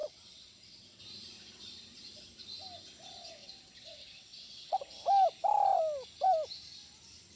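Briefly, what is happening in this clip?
Spotted dove (tekukur) cooing.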